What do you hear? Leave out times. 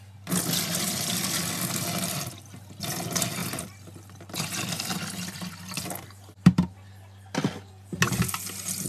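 Kitchen tap running in several spells into a stainless steel sink as vegetables are rinsed, with some handling clatter.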